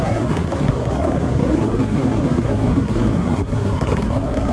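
Suzuki GSX-R750 inline-four engine running at speed, heard onboard under heavy wind rush on the microphone. Its note slowly drops in pitch as the rider eases off.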